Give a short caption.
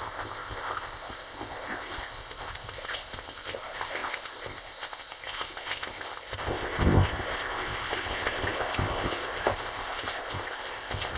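Shallow river water rippling and running around a moving kayak, with occasional paddle splashes and wind on the microphone.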